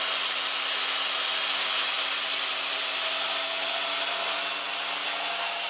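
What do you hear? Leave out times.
Turboprop engine of a converted Cessna 195 running at low power on the ground: a steady high turbine whine and hiss over the propeller's hum.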